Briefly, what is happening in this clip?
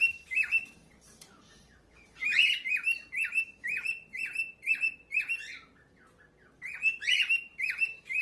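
Cockatiel mating call.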